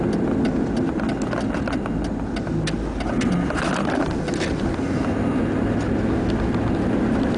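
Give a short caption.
Cabin noise of a car driving slowly.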